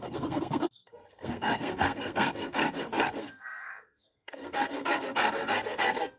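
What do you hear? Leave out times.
Hand file rasping back and forth over a small metal lock part clamped in a bench vise.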